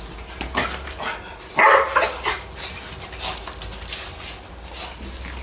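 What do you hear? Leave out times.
Puppies and a dog at play, barking.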